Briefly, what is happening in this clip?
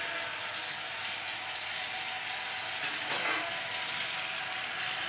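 Battery-powered toy train running around its plastic track, its small motor and gears whirring steadily.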